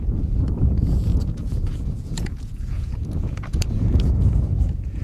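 Wind buffeting a handheld camera's microphone, a steady low rumble, with a few scattered clicks and footfalls as the camera is carried on a walk.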